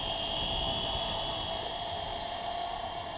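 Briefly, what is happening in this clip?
Small electric quadcopter's propellers buzzing steadily in hover, a whining hum with several steady tones.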